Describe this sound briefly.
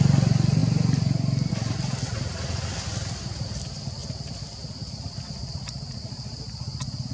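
A motor vehicle passing by.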